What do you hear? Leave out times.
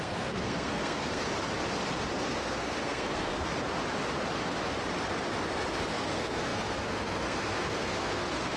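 Ocean surf washing onto a sandy beach: a steady, even rush of breaking waves with no distinct crashes standing out.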